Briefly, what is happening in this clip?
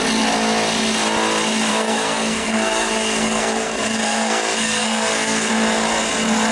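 CNC wood-turning lathe running, its spindles spinning two wooden blanks while the tools cut them: a steady machine hum with a pitched whine over the hiss of cutting wood.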